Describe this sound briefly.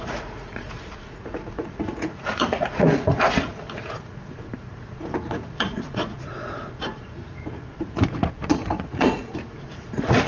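Pliers and drum-brake hardware being handled as a shoe return spring is stretched and hooked on.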